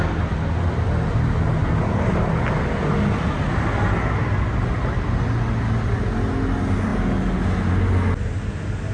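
Steady rumble of street traffic carrying in through open church doors. The level drops suddenly near the end.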